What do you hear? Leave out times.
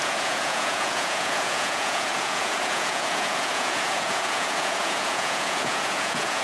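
Steady, even rushing of a stream's flowing water, with no breaks.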